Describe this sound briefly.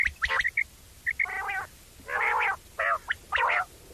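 Quail calling again and again: a quick run of short, sharp notes with short gaps, some notes held briefly. This is the call type known as the 'wong wong' call.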